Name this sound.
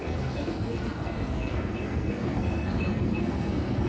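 freight train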